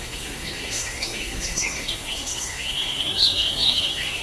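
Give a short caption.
Small birds singing in repeated bursts of quick high chirps and trills, over a faint low rumble of outdoor background noise.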